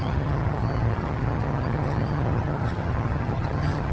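Wind buffeting the microphone: a steady low rumble with hiss over it.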